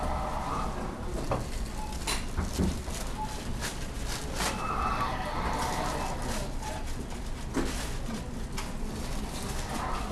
cologne, gürzenich str. drugstore
inside a german drugstore, the beep of the cash scanner, steps and the pneumatic doors
soundmap nrw - social ambiences and topographic field recordings
Deutschland, European Union